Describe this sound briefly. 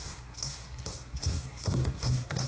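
Hands mixing and squeezing damp bath bomb powder in a stainless steel bowl: irregular soft rustles and scrapes, with a few sharper knocks.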